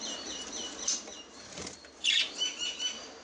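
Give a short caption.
Caged budgerigars calling: about a dozen short, sharp chirps scattered throughout, over a fainter running warble and chatter, with occasional wing flutters.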